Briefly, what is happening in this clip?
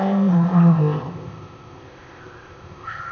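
Lioness roaring.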